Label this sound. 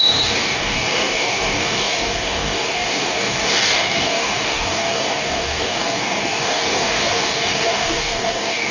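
hammer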